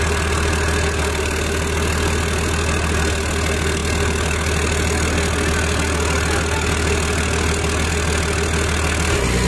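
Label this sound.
diesel engine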